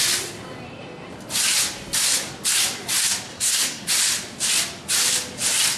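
A broom sweeping straw across a paved stable floor in quick, regular strokes. One stroke comes at the start, then about two strokes a second from about one and a half seconds in.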